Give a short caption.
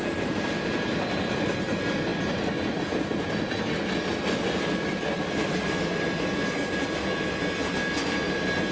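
Freight train cars rolling steadily past at speed, with the constant rumble and clatter of steel wheels on rail. Several short high-pitched wheel squeals come and go, and a steady high tone runs underneath.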